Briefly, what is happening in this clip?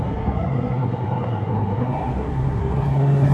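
Caterpillar C9 ACERT diesel engine of a Neoplan AN459 articulated bus running under way, heard from inside the back of the bus.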